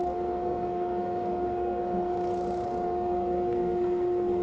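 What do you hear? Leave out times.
Single-ended drum sander running with a steady hum.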